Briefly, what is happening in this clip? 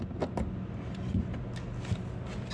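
Cordless electric ratchet spinning out a body-panel bolt on an ATV: a short burst.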